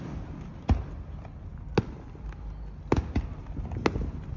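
Aerial fireworks shells bursting: about seven sharp booms, unevenly spaced, over a low rumble.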